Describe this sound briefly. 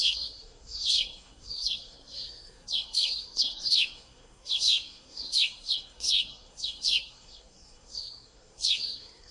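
House sparrow chirping.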